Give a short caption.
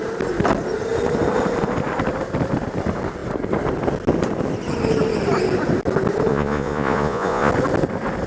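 Electric go-kart driven hard around an indoor track, heard from onboard: air rushing over the microphone and the motor's whine dipping and rising with speed through the corners.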